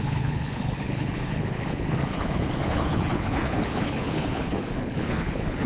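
Motorcycle engine of a passenger tricycle running steadily while riding, with road and wind noise.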